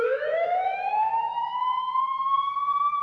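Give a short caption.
A siren wailing on its own.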